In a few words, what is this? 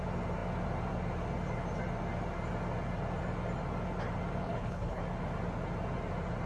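crane engine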